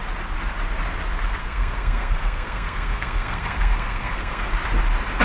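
Steady rain hissing, over a constant low rumble, with a brief sharper sound near the end.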